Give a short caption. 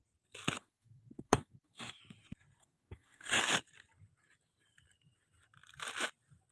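A coconut being dehusked: a heavy blade chopping and prying into the dry fibrous husk, and the husk torn off in strips by hand. It is a series of sharp cracks and short ripping tears at uneven intervals.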